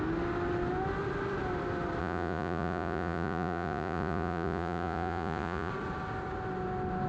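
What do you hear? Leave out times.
Brushless electric motor and propeller of an AtomRC Dolphin FPV plane, a steady whine and buzz.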